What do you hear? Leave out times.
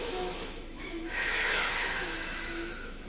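A person breathing audibly during a yoga hold.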